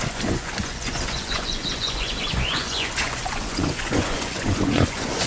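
Wild boars sloshing and rooting through a muddy wallow, with scattered low grunts over a steady hiss; a bird's thin whistle sounds about two seconds in.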